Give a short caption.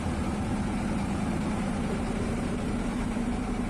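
Boat's engine running with a steady, loud drone, heard from inside the wooden hull.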